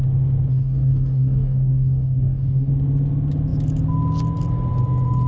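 A Dodge Challenger R/T's 5.7-litre HEMI V8 running steadily, heard from inside the cabin as a loud, even low drone. A thin, steady high tone joins about three and a half seconds in.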